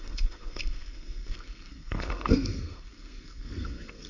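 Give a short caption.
River water sloshing and gurgling around a spearfisherman wading and diving, with a few sharp splashes.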